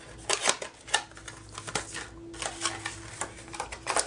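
Cardstock gift box being folded and pressed into shape by hand: irregular light paper crackles and taps.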